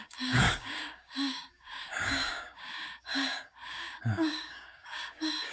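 A woman's quick, breathy gasps in close succession, about two a second, some with a little voice in them.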